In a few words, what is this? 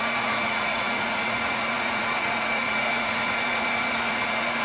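blower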